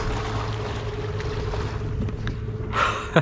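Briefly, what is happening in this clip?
A sailboat's motor runs with a steady hum and rumble under the rush of water and wind.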